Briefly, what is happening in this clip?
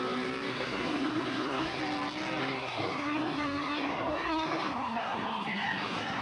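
Grasstrack sidecar outfits racing round the track, several engines revving up and down through the bends and straights.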